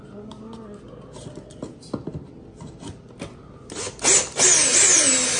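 Cordless drill driving a screw into the joint of wooden hexagon shelf frames, its motor whining loudly with a pitch that wobbles up and down as the screw bites, starting about three and a half seconds in. Before it come a few light clicks and knocks of wood and hardware being handled.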